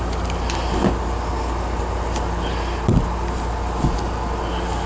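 T-shirts being handled and lifted out of a clear plastic storage tote: a few light knocks, the sharpest about three seconds in, over a steady low hum.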